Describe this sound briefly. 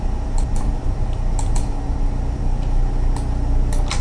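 Computer keyboard keystrokes.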